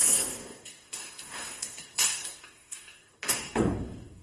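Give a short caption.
A wrench clanking and clinking on the rear axle's U-bolts and nuts as it is fitted and worked to loosen them. The knocks are irregular.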